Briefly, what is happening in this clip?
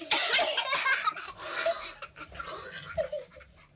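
Young people laughing hard in repeated fits of laughter.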